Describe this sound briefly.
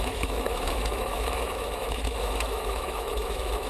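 Mountain bike riding down a rough dirt and stone trail, heard from a handlebar-mounted camera: a steady low rumble of wind and trail vibration with frequent small knocks and rattles as the knobby tyres roll over stones and bumps.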